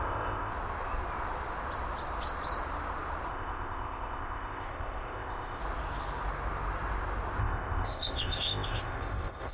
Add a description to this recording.
Sounds of birdsong recorded from the bridge over the river Rother in Chesterfield at Tapton Mill